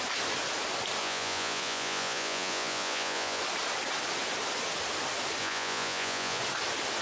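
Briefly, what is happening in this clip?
Steady outdoor background hiss with a few faint, scattered clicks.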